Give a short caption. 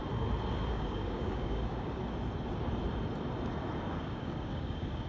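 Tow truck engine running steadily.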